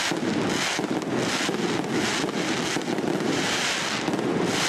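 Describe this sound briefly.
Fireworks display.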